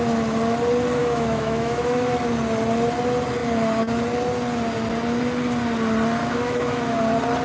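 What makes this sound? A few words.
construction machinery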